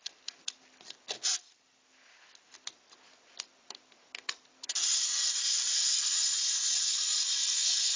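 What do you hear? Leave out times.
Wind-up toy robot being wound by its clockwork key in about a dozen short ratcheting strokes.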